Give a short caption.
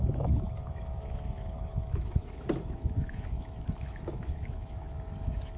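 Wind buffeting the microphone and choppy water slapping against a fishing kayak's hull, over a faint steady hum. A few sharp knocks stand out.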